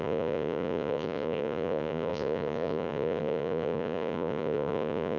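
DF64V 64 mm flat-burr coffee grinder running empty at its lowest RPM: a steady motor hum with a few faint ticks, as the adjustment ring is turned down to bring the burrs toward their zero point.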